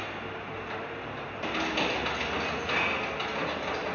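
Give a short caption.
Forklift truck running with a steady low drone and hum, with metal clanks and rattles several times as it handles a load.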